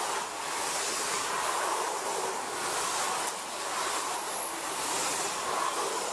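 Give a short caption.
Electric multiple-unit train running through the station at speed without stopping. Its wheels and the air make a loud, steady rush that swells and dips as the cars go past.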